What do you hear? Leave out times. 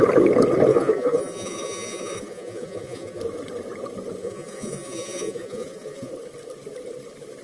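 Scuba diver breathing through a regulator underwater: four long, loud rushes of exhaled bubbles, with a shorter, higher hiss of inhalation between them.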